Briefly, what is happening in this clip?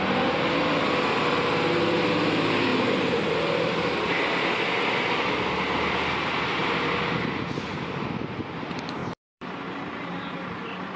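Diesel engines of fire engines, turntable ladder trucks and a command van, pulling away at low speed one after another.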